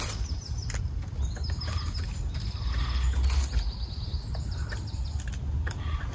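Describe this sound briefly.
Bilberry shrubs rustling as a hand picks berries among the leaves, with scattered small clicks over a steady low rumble.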